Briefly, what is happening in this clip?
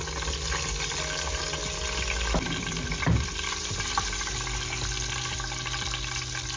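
Whole spices (cinnamon, cardamom, black peppercorns, cloves, star anise) and dried fenugreek leaves sizzling steadily in hot oil.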